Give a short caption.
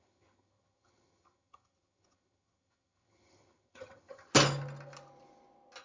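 Steel blacksmithing tools and hot bar stock clanking against the anvil and a bending fork.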